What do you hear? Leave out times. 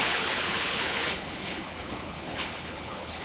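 Factory assembly-hall ambience: a steady hum and hiss of running equipment.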